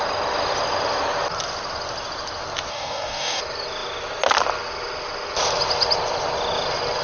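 Insects calling outdoors in steady high-pitched tones, with a few short chirps. One brief sharp sound about four and a half seconds in, much louder than the insects.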